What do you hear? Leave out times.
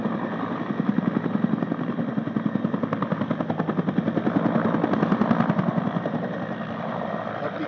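Firefighting helicopter carrying a full water bucket, flying low nearby, its rotor blades beating rapidly and steadily.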